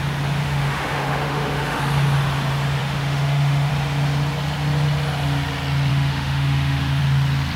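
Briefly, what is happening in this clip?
Single-engine light propeller plane taking off.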